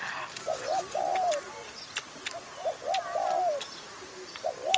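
A dove cooing a short phrase of two or three arched notes about every two seconds, over many quick mouth clicks and smacks from someone chewing raw greens. There is a louder crunch near the end.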